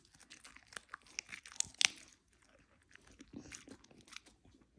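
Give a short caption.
Siberian husky chewing a dried cod-skin roll.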